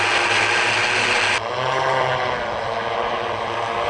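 Eight-rotor electric multicopter (Jetson One prototype) in flight, its brushless motors and propellers running. First comes a loud rushing noise, then an abrupt cut about one and a half seconds in to a quieter buzzing hum made of several steady tones.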